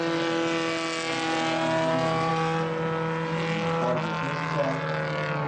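Fiat 127 race car's four-cylinder engine running under load at steady high revs as the car pulls away, the pitch sagging slightly from about four seconds in.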